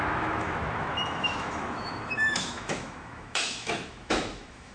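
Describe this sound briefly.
A glass entrance door closing, with the outside traffic noise fading away as it shuts.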